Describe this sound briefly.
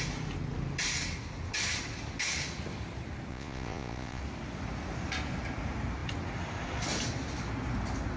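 Drum loader's 110-volt electric hoist (polipasto) running as it lifts a loaded 55-gallon drum up to a truck bed, a steady low rumble.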